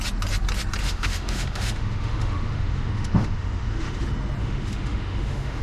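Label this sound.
spray bottle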